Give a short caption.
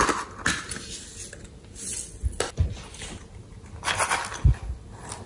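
Small plastic and silicone containers handled close up.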